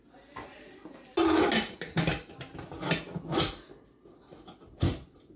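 Stainless steel pressure cooker lid being set on and locked: a run of metal clanks and clicks for a couple of seconds, then one sharp, loud clack near the end.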